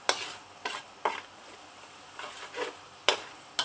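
A metal spatula scraping and knocking against an aluminium wok, about six irregular strokes, while curry paste with lemongrass sizzles underneath. The paste is being stir-fried until blended and aromatic.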